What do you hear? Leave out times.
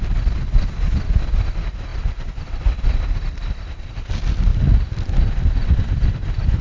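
Wind buffeting the microphone, an uneven low rumble that rises and falls in gusts.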